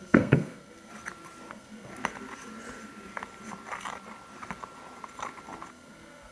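Two sharp knocks about half a second in, then light, scattered clicks and taps of a spoon stirring a pink liquid mixture in a clear plastic tub.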